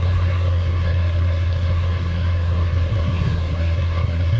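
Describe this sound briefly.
Tour boat's motor running steadily with a strong low hum and a whine above it.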